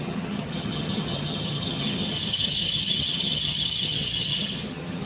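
A high, rapidly pulsing animal trill that starts just after the beginning and cuts off about five seconds in, over a steady low hum.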